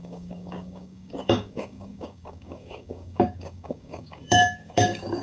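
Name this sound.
spoon and bowl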